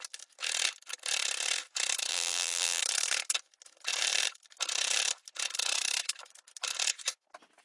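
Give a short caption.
Wooden boards scraping and sliding across a wooden workbench in long rough strokes.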